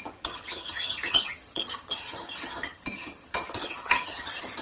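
Metal spoon stirring and scraping in a bowl, clinking irregularly against its sides, as yeast and sugar are mixed into a little lukewarm water to activate the yeast.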